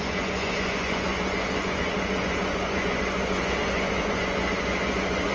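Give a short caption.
DE10 diesel-hydraulic locomotive's V12 diesel engine running steadily at idle, a steady drone with a fixed hum.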